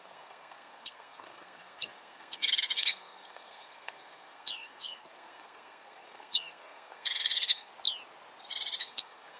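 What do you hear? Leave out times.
Bearded reedlings calling.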